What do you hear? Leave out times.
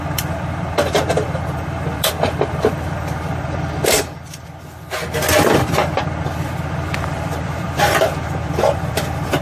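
A metal speed square being set down, slid and clacked against a sheet-steel computer case panel while a line is marked on it: scattered sharp metal-on-metal knocks and clicks, with short stretches of scraping, over a low steady hum.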